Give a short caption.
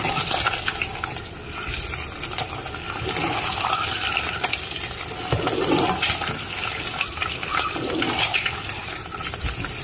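Spiced boiled eggs sizzling steadily in hot oil in a pan as they fry. A spatula moves them around, with a few sharp knocks against the pan.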